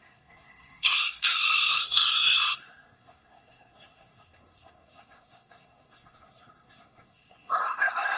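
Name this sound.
rooster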